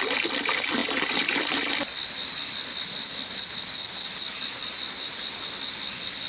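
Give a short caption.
Insects trilling in a steady, fast-pulsing chorus.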